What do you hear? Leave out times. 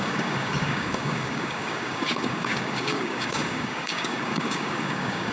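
Tennis rally.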